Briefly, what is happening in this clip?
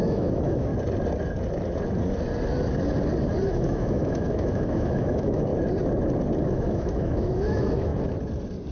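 Electric motor of a Honda CRF150R converted to electric drive, whining with a pitch that rises and falls with throttle and speed, over a heavy rumble from riding the dirt trail.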